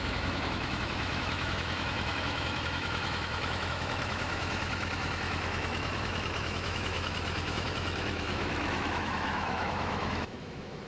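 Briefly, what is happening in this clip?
Suzuki GSX400S Katana's inline-four engine idling steadily through its Yoshimura Cyclone exhaust.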